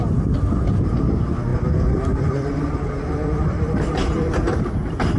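Electric tram running along narrow-gauge track: a steady low rumble of steel wheels on the rails, with a quick run of sharp clicks from about four seconds in as the wheels pass over the track.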